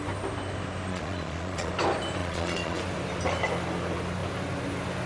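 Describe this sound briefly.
Heavy Caterpillar 345C hydraulic excavator's diesel engine running steadily at work on demolition, with repeated knocks and clatters of brick and concrete rubble being broken and dropped.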